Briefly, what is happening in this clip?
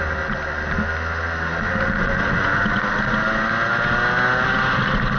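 Daytona DMAX go-kart engine heard from on board at racing speed. It revs up in long rising sweeps along the straights and drops back when the throttle lifts for corners, several times over.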